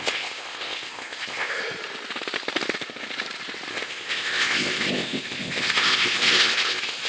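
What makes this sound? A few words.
snow crunching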